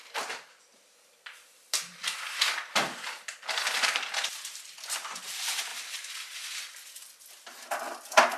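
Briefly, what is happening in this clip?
Packaging crinkling and rustling in irregular bursts as it is handled.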